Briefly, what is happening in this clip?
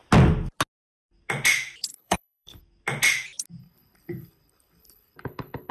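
Small plastic milkshake bottles being handled on a table: a run of knocks and clicks as the screw caps come off and the bottles are set down.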